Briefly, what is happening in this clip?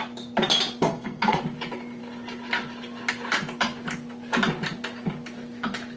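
Steel C-clamps clinking and clicking as they are set in place and their screws tightened down onto plexiglass cauls over a glued board, in irregular light taps and clicks. A faint steady hum runs underneath.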